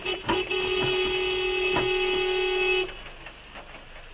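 Vehicle horn sounding: two short taps, then one long steady blast of about two and a half seconds that cuts off suddenly. A few sharp clicks come just before and under the first taps.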